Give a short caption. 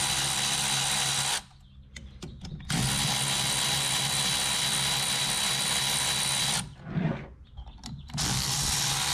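A few knocks and clinks of alternator parts being handled.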